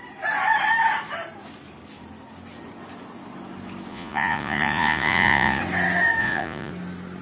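A rooster crowing twice: a short crow about half a second in, then a longer crow of about two seconds starting about four and a half seconds in.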